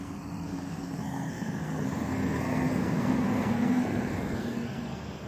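Freightliner rear-loader garbage truck, fitted with a snow plow, driving past: its diesel engine and tyre noise swell as it comes close, peak about halfway through, then fade as it pulls away.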